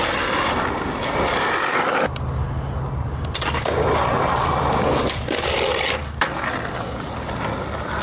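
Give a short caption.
Skateboard wheels rolling on concrete, broken by sharp clacks of the board popping and hitting the concrete stairs.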